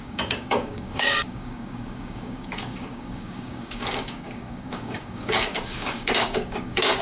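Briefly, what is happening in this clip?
Metal tool clicks and clinks as bolts on an old engine's carburetor are worked loose by hand.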